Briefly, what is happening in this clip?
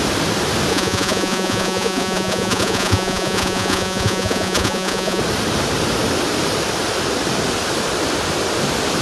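Niagara Falls: the loud, steady rush of a huge volume of falling water, unbroken throughout.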